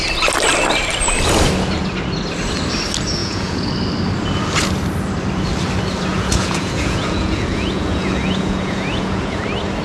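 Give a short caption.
Streamside ambience: a steady hiss of running creek water with a few short bird chirps.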